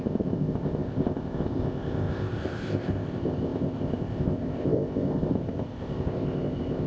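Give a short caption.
Turbofan engines of an American Eagle Embraer regional jet running as it rolls along the runway: a steady dense rumble.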